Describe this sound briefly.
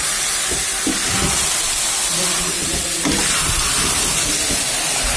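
Grated-carrot halwa sizzling in ghee in a pan while a perforated metal spatula stirs it, with a steady hiss and scattered scrapes.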